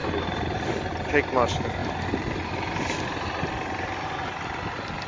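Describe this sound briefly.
Honda CBF 150's single-cylinder four-stroke engine on a cold start in the snow.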